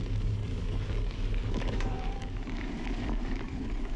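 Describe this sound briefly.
Wind buffeting a camera microphone on a moving bicycle: a steady, loud rumbling roar, with small clicks and rattles from the bike and tyres on the track.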